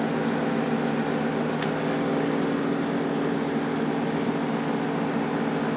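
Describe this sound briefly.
Steady food-truck kitchen background: a constant hum of kitchen equipment under a soft hiss of food sizzling on the flat-top grill, with a few faint light clicks as toppings are handled.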